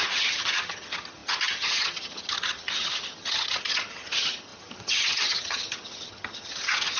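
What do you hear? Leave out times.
Scissors cutting through a printed paper sheet: runs of short snips in clusters.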